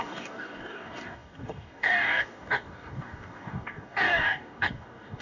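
European storm-petrel calls: a long purring churr that breaks off just after the start, then two short calls about two seconds apart, with brief chirps between them.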